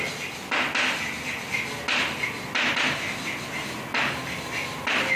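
Chalk writing on a blackboard: about seven sharp, unevenly spaced taps as the chalk strikes the board, each trailing off into a short scratch.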